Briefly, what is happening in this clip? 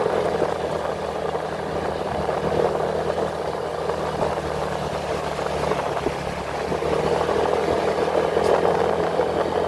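A vehicle engine running at a steady speed.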